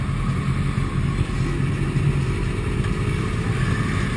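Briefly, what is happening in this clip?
Motorcycle engines running steadily in a slow-moving group ride, the rider's own sport bike nearest, with the surrounding motorcycles around it.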